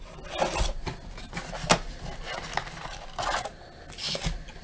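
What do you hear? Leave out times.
A Panini Mosaic blaster box of trading cards being torn open by hand, and its foil-wrapped packs handled: irregular tearing, scraping and crinkling of cardboard and wrapper.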